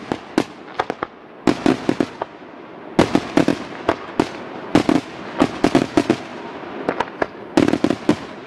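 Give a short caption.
Aerial fireworks display.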